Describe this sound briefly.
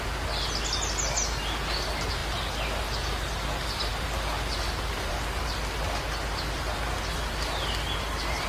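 Steady hiss of rain and a small woodland stream flowing over rocks, with songbirds singing.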